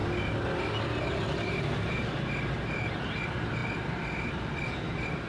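Steady street and traffic noise, with a short high chirp repeating a little more than twice a second.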